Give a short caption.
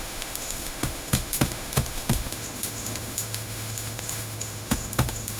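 Tufts of grass being pulled apart and planted by hand in soil.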